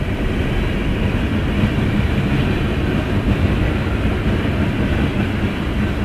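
Freight train cars rolling past on the track, a steady noise of wheels on rail heard from inside a parked car.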